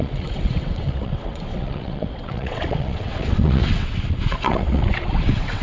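Wind buffeting the microphone over water and hull noise around a fishing kayak, with a few sharp knocks between about three and four and a half seconds in.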